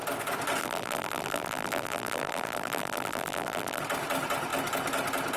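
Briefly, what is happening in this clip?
Hightex 733 extra-heavy-duty single-needle sewing machine, with a long oscillating shuttle, stitching through several layers of thick polyester webbing. It runs steadily with an even, rapid stitch rhythm over a motor hum.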